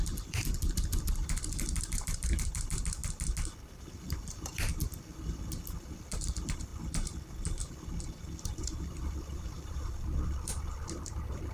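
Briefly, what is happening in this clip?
Computer keyboard keys tapped one at a time.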